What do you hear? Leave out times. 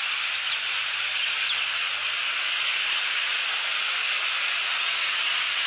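Steady rain falling on the eagle nest, a continuous even hiss with faint scattered ticks of drops.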